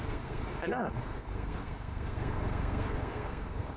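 Honda H'ness CB350's air-cooled single-cylinder engine running steadily at cruising speed, with low wind rumble on the rider's microphone.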